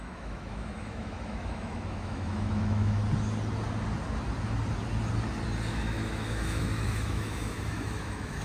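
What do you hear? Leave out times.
Road traffic noise.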